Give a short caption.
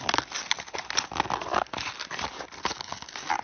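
A cardboard toy box being opened by hand and a diecast model bus pulled from its packaging: continuous rustling and tearing of card and packaging, broken by many sharp clicks and knocks.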